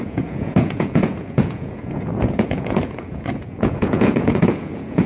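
Large fireworks display: a rapid, unbroken series of sharp bangs and crackles as shells are launched and burst, several a second, growing denser and louder about four seconds in.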